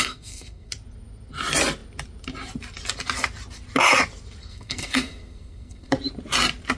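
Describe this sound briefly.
Rotary cutter rolling along a ruler, slicing through foundation paper and fabric on a cutting mat in about four short raspy strokes.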